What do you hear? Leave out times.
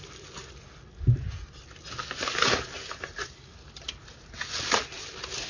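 Padded kraft-paper mailer being torn open, with bursts of tearing and crinkling paper and scattered clicks and taps of handling.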